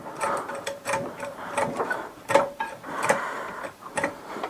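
Hydraulic trolley jack being worked under a car: irregular sharp clicks and knocks, about two to three a second.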